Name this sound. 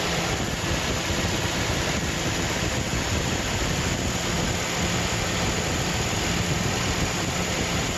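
car engine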